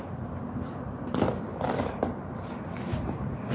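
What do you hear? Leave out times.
Hands handling a cardboard coffee-capsule box and pressing open its top flap: scattered taps, scrapes and rustles of the cardboard.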